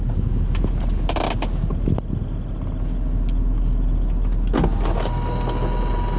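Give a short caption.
BMW Z4 3.0i inline-six idling steadily, heard from inside the cabin.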